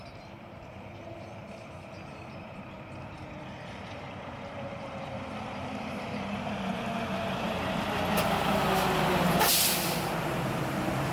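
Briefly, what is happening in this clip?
Mack road-train truck's diesel engine approaching and passing close by.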